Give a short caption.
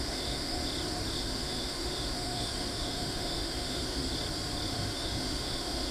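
A steady chorus of insects chirping outdoors.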